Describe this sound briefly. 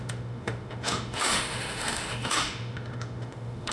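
Cordless impact wrench hammering wheel lug bolts in, in short rattling bursts.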